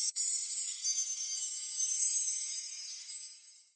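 Soft, high-pitched chimes ringing, many struck notes overlapping and dying away shortly before the end.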